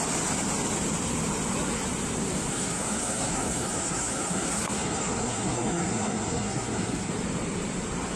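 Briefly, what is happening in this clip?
Sea waves breaking and washing up a sandy shore.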